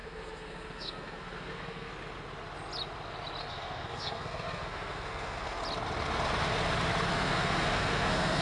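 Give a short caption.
English Electric Class 40 diesel locomotive 40106 working hard up a bank, approaching with a steady turbocharger whistle from its 16-cylinder engine.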